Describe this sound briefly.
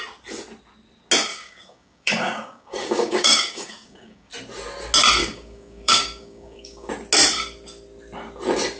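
Mukbang eating sounds: stainless chopsticks clinking and scraping against a ceramic bowl and plate, in irregular sharp clicks, mixed with short slurps of noodles and broth.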